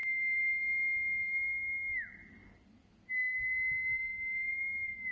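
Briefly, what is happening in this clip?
Whistling.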